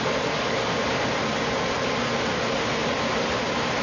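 Steady, loud rushing of air from a large fan or blower, with a faint steady hum in it.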